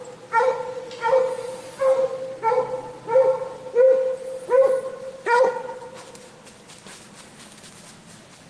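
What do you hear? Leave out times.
Hound baying on a fox's scent trail.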